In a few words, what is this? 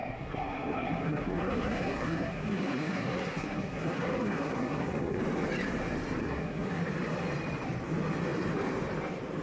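level crossing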